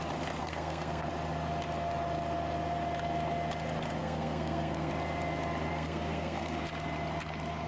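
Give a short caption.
Gasoline walk-behind lawn mower running steadily as it is pushed through dry grass.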